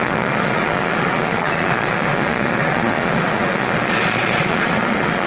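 Steady background hiss with a few light metallic clinks of hand tools, three or so spread through, one of them ringing briefly.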